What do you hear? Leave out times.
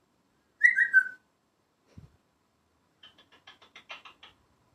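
African grey parrot calling.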